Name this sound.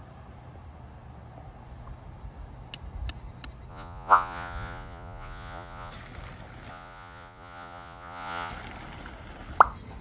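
plop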